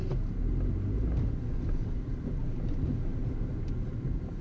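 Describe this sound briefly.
A car being driven along a road, with a steady low rumble of engine and road noise.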